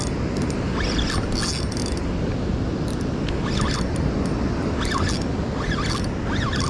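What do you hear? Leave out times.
Steady rush of whitewater churning below a dam spillway, with scattered short clicks and scrapes close to the microphone.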